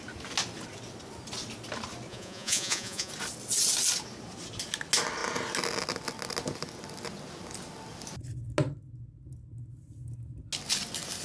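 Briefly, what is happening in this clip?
Firewood being handled and laid into a wood-fired stove: irregular knocks and clicks of logs against each other and the stove.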